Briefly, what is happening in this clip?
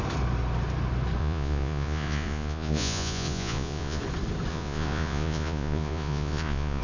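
Open-top tour bus driving along a road: a steady low engine drone that shifts a few times as the bus changes speed, with a few short knocks along the way.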